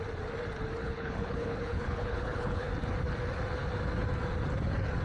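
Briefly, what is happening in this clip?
Electric mountainboard riding on asphalt: the electric drive motor whines at one steady pitch that sags and climbs slowly with speed, over tyre rumble on the road surface and wind on the microphone.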